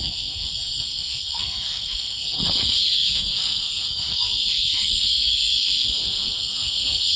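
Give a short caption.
A dense, steady, high-pitched twittering chorus from a flock of aviary finches, Gouldian finches among them, feeding at a seed dish.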